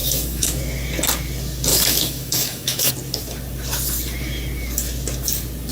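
Cardboard jigsaw puzzle pieces being handled on a wooden table: scattered light clicks and taps as pieces are picked up, slid and set down, over a steady low hum.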